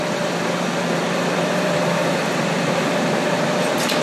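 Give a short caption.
Butler metal planer running, its reciprocating table carrying a steel forging under the cutting tool while it machines dovetails: a steady mechanical drive hum with a sharp knock at each end of the stroke.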